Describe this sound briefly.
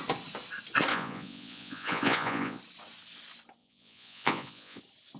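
Hand tools working the strut top-mount nuts: scattered short knocks and clicks of metal tools, over a steady hiss that starts and stops abruptly several times.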